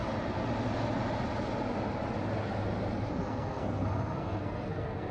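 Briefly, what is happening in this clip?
Two military helicopters flying low overhead, a steady loud wash of rotor and engine noise with a constant low hum.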